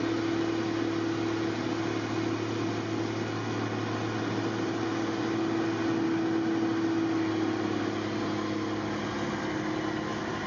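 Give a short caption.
Snowblower loaders' diesel engines and blowers running steadily at work.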